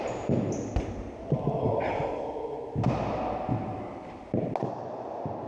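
Scattered echoing thuds and knocks of cricket balls bouncing and being hit in indoor nets in a large sports hall. A sharp double knock about three-quarters of the way through is the loudest.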